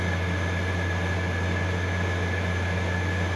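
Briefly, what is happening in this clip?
Steady low machine hum with a thin high whine held over it, unchanging throughout.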